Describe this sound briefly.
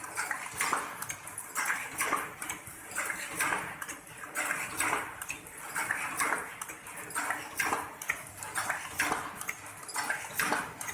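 Paper cup forming machine running: a dense, repeating metallic clatter from its indexing mould turret and forming stations, over a faint steady hum and a high hiss.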